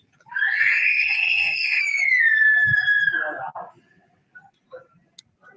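A young child's long, high-pitched scream, rising slightly and then falling in pitch before fading out about three and a half seconds in.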